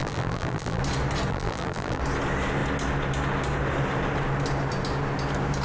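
Irregular light metallic clicks and ticks as nuts are fitted onto bolts and hands knock against the wire mesh of a quail cage during assembly, over a faint steady low hum.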